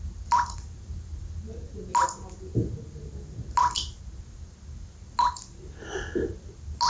Sound effects > Natural elements and explosions
WATRDrip Bathtub Dripping Nicholas Judy TDC
A bathtub dripping.